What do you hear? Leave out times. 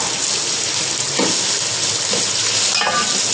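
Sliced bitter gourd and onions sizzling as they fry in a metal pot, with a wooden spoon stirring them and now and then scraping or knocking against the pot.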